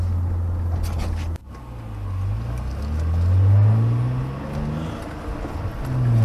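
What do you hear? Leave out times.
Car engine heard from inside the cabin, accelerating again and again: its note climbs in pitch and drops back at each gear change, with steadier cruising stretches between.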